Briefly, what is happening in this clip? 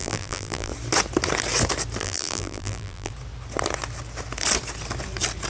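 Wrapping paper being torn and crumpled by hand as a present is unwrapped: irregular crinkling and ripping.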